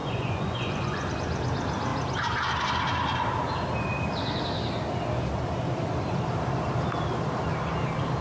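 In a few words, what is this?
wild turkey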